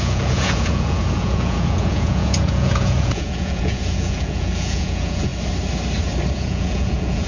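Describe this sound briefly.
Tour bus's engine and road noise heard inside the cabin: a steady low rumble.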